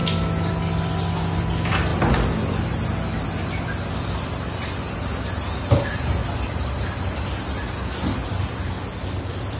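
Insects chirring steadily, with a soft knock about one and a half seconds in and another about five and a half seconds in.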